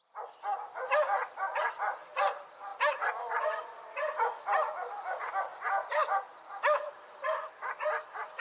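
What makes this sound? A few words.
dog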